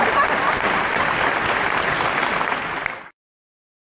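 Audience applauding, a steady patter of clapping with a few sharper individual claps standing out; it cuts off abruptly a little over three seconds in.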